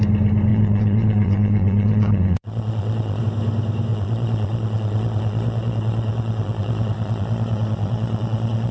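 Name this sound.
truck engine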